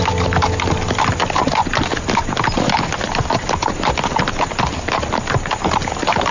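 Several horses walking, their hooves clip-clopping in a busy, uneven rhythm of overlapping steps.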